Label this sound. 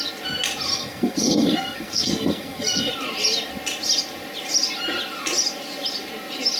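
bird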